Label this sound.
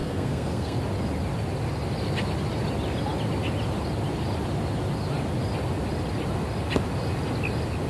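outdoor ambience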